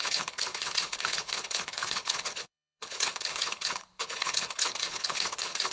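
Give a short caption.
Typewriter typing.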